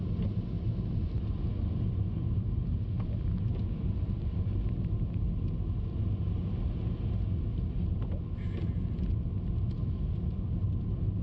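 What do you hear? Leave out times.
Steady low rumble of a car driving along a slushy highway, heard from inside the cabin: engine and tyre noise.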